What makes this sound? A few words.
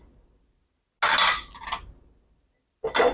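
dishes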